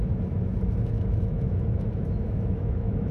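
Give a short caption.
Steady low road rumble of a car driving at about 70 to 80 km/h, heard from inside the cabin, with a faint steady hum running through it.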